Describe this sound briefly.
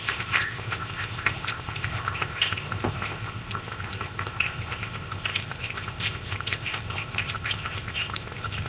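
Chicken-topped bread slices deep-frying in hot oil in a stainless steel pot: a steady sizzle thick with sharp crackles and pops. A steady low hum runs underneath.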